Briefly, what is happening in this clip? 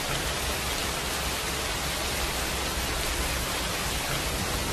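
Steady rain noise, an even hiss spread from low to high pitch with no single drops or other sounds standing out.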